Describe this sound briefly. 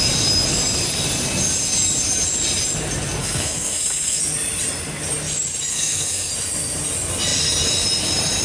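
Loaded autorack cars of a freight train rolling past close by: a steady rumble of wheels on rail with several high, steady squealing tones from the wheels.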